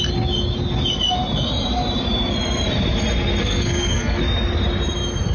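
Trinity Railway Express bilevel passenger train passing, its steel wheels squealing on the rails in a high, wavering tone over a steady rumble. The squeal weakens about halfway through as the last car goes by.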